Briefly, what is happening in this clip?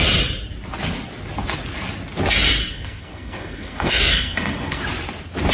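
Four sharp, hissing snaps, each with a low thud, from a taekwondo practitioner performing the moves of a pattern.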